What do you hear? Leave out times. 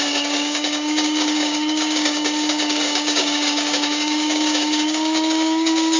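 Cuisinart DBM-8 electric burr mill coffee grinder running, grinding beans on a coarse setting.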